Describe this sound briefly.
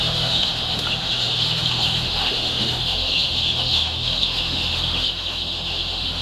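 A large flock of young Aseel chicks peeping continuously, with many high chirps overlapping into one dense chatter.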